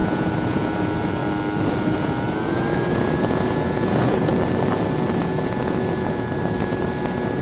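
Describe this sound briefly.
Motor and propeller of a small RC 3D-flight plane, heard from the camera on board, running with a steady whine over wind rushing on the microphone.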